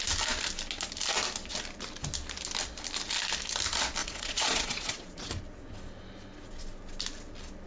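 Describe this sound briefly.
Foil trading-card pack wrappers being torn open and crinkled by hand, an irregular run of crackling rips.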